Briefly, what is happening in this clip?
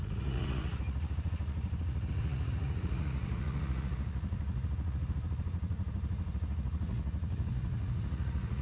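Side-by-side UTV engines: a steady low idle throughout, with another side-by-side's engine revving up and back down several times as it climbs a rock ledge out of the river.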